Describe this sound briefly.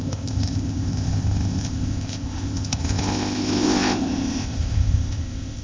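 Old Chevy pickup's engine revving hard under load as the truck ploughs through deep snow and bogs down, getting stuck.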